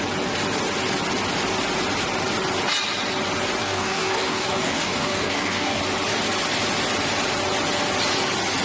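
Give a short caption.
Q698 roller-conveyor shot blasting machine running.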